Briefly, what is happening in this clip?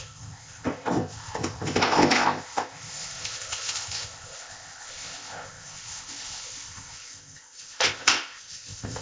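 Hollow plastic toy capsules clacking against each other and against a small plastic capsule vending machine as they are handled and loaded, with irregular sharp knocks over the crinkling of a thin plastic bag and disposable plastic gloves.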